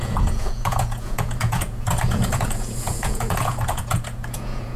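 Computer keyboard typing: a run of quick, irregularly spaced keystroke clicks.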